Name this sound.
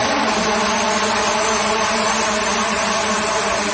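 drone swarm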